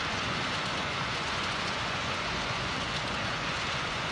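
Model railroad freight cars rolling past on the layout track: a steady rolling rattle of wheels on rails, with faint irregular clicks.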